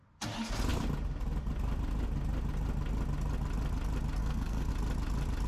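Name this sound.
car engine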